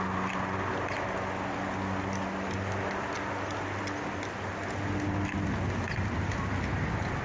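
Outdoor ambience under a storm sky: a low steady hum with a faint hiss. The hum fades out a little past halfway, and a few sharp ticks fall scattered through it.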